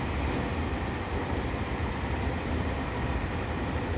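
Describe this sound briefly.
Seibu 2000 series electric train running at speed, heard from inside the driver's cab: a steady low rumble of wheels on rail and running gear, with no change through the stretch.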